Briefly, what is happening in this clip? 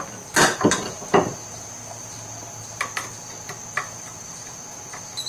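Scattered light clicks and taps of a small screwdriver and metal parts as an idle mixture screw is backed out of a Mikuni carburetor body.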